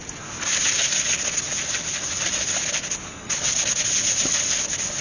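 Cloth rubbing sanding sealer onto a glued-up sycamore and oak bowl as it spins on a lathe: a steady friction hiss with a brief break about three and a half seconds in.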